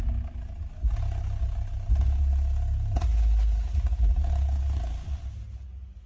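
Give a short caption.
Heavy, pulsing bass from a speaker driven by a ZK-502L class D amplifier board, with a loose rattle from the tissue paper laid over the speaker opening.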